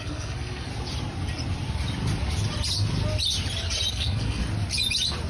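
Birds chirping in short high clusters, about three seconds in and again near the end, over a steady low rumble.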